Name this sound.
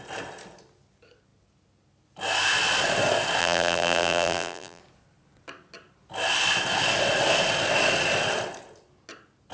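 sewing machine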